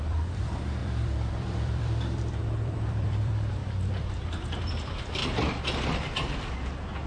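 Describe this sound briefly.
City street traffic heard from a moving scooter: a steady low rumble of wind and road noise.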